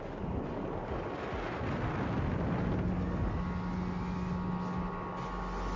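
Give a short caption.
A motorboat running across open water, with wind buffeting the microphone.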